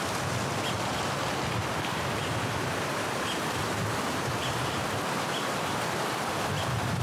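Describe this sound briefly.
Steady rushing of water, an even unbroken wash, with a few faint short high chirps and ticks scattered over it.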